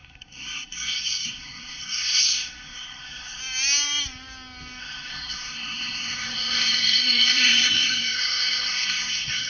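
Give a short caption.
Radio-controlled car's motor revving in a few short bursts.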